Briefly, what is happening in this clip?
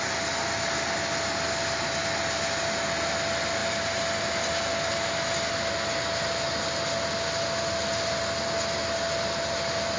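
Mobile coffee-cleaning machine running steadily: a loud, even machine noise with a constant high whine.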